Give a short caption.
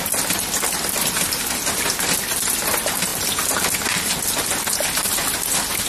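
Steady rain, with many small drops ticking on a surface and a few louder single drops now and then.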